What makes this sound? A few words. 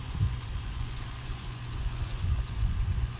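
wind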